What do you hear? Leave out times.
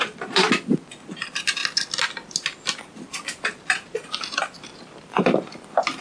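Scattered clicks, knocks and plastic rattles of the mini cyclone and its hoses being handled and fitted to the wall.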